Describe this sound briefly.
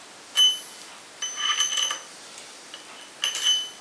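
Steel lathe chuck handled and seated against the faceplate.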